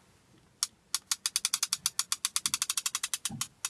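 Fishing reel clicking in a fast, even run of about nine sharp clicks a second, starting about a second in, with a halibut on the line.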